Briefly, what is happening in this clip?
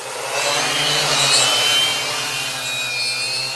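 Quadcopter with 400 kV motors and 14-inch propellers buzzing close up while it descends to land.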